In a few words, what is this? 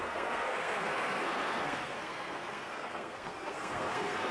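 noise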